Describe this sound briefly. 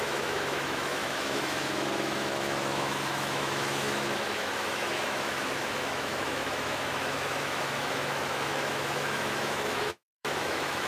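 Steady background hiss with a low hum, the even noise of a running fan or ventilation.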